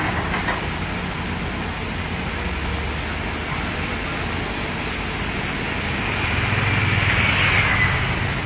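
Diesel engines of hydraulic excavators dredging mud, running steadily with a low hum. The engine sound swells louder about six and a half seconds in, then eases off near the end.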